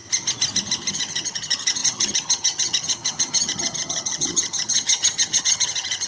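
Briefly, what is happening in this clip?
Great spotted woodpecker nestlings begging from inside the nest hole.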